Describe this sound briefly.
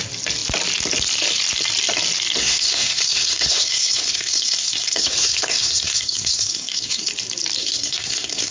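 Panch phoron seeds and dried red chillies sizzling and crackling in hot mustard oil in a wok, with many sharp pops of the seeds spluttering: the tempering stage, the oil hot enough for the spices to burst.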